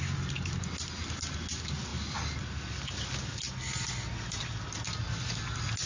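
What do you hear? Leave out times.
Thin wooden sticks being cut with a knife and handled, a long irregular run of sharp clicks and snaps over a steady low hum.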